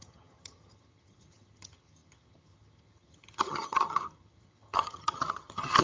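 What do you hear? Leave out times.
Camping gear being packed up by hand.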